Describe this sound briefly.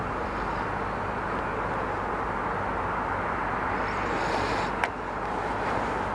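Steady rushing outdoor background noise.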